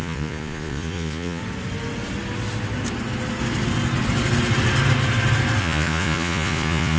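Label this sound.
boat engine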